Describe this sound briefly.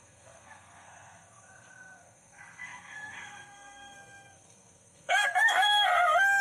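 Roosters crowing.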